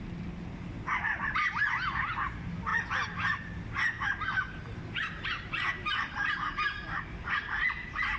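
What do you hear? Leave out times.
Several small dogs yapping in quick, high-pitched barks, taking turns.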